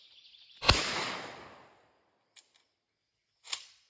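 A single shotgun shot about a second in, its report dying away over about a second, followed by a faint click and then a sharper click near the end.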